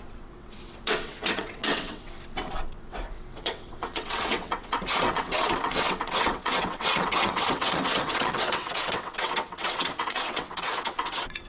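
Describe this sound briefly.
Hand ratchet clicking rapidly as it drives a T45 Torx bolt into a bracket, in several long runs with short pauses between them.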